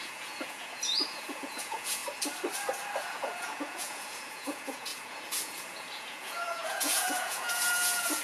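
Domestic roosters clucking in short, scattered calls. A drawn-out crow comes from a rooster from about seven seconds in, lasting nearly two seconds.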